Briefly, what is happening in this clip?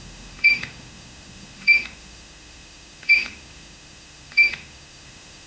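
9XR radio-control transmitter giving a short, high key beep at each button press as its menu screens are paged through.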